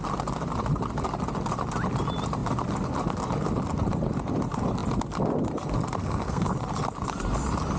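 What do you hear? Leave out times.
Hooves of a group of ridden horses clip-clopping fast and steadily on an asphalt road, a dense rapid clatter of overlapping hoofbeats.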